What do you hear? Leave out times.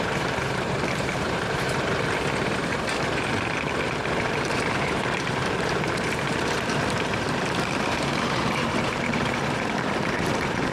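A vehicle engine idling steadily with a rough, knocking rattle.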